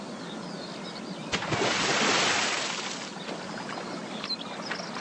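A runner falling into a steeplechase water-jump pit: a sharp smack about one and a half seconds in, then about a second of splashing water that eases off into a steady low wash.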